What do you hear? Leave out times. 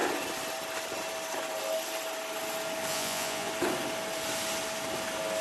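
Jumbo paper roll slitting machine running: a steady motor whine over an even hiss.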